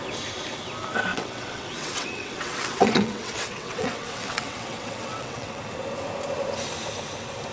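Torque converter being worked onto a 6L80E transmission's input shaft by hand: a few short clunks over a steady background hiss, the loudest just after three seconds in.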